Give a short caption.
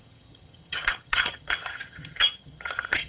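Hard plastic cosmetic containers handled close up: sharp clicks and taps in three bunches as a loose-glitter jar and a powder blush compact are worked. The last and densest bunch comes as the compact's lid is clicked open.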